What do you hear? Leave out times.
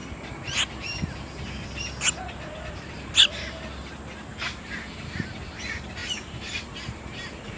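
Little egret nestlings giving short, harsh calls, many brief sharp notes scattered irregularly, some in quick clusters.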